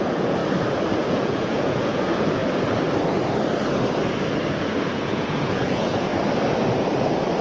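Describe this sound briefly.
Steady rushing of flowing water, an even, unbroken noise.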